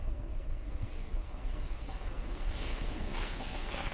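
Steady, high-pitched drone of insects in forest vegetation, fading in at the very start, over a constant low rumble.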